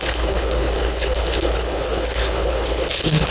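Bubble wrap and clear plastic packaging crinkling and rustling as they are handled, in short scattered crinkles and small clicks.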